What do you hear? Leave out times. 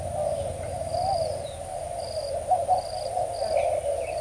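Riverside outdoor ambience: a continuous, dense chorus of low cooing and hooting bird calls.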